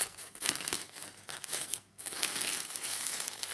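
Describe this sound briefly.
White protective wrapping sheet crinkling and rustling in irregular bursts as it is pulled open and peeled off a camera body by hand.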